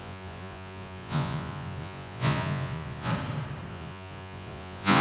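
A volleyball thudding three times, about a second apart, each thud echoing around the gymnasium. Then a louder, sharper hit of the ball comes near the end.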